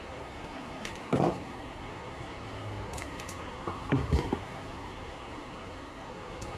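Tools and wiring parts handled on a workbench: one loud knock about one and a half seconds in, then a short cluster of clicks and knocks around four seconds, over a steady background hum.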